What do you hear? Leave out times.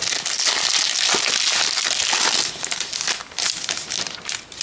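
Plastic wrapper of a trading-card packet crinkling loudly as it is torn open and the cards are pulled out.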